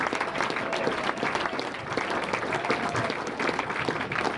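Small audience clapping, sustained applause at the end of a recited poem.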